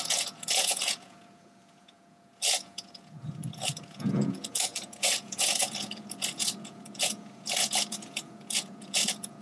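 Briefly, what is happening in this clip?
Plastic clicking and clattering of a V-Cube 7 (7x7x7 puzzle cube) as its layers are turned quickly in a speedsolve, coming in bursts of rapid turns with short pauses between.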